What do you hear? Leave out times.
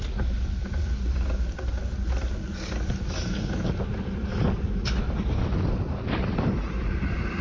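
Heavy wind buffeting on a handlebar-mounted action camera of a racing motorbike, with the bike's engine running underneath.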